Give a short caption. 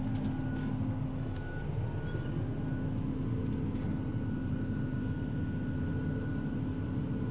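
Tractor engine running steadily, heard from inside the cab, with a constant low drone and a steady whine over it.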